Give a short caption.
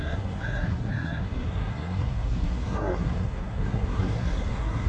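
Airflow rushing over the microphone in paraglider flight, a steady low roar. A variometer beeps fast in two tones over it.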